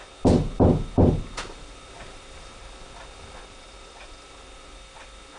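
A hand knocking three times in quick succession on a hard surface. A faint steady ticking follows, about twice a second.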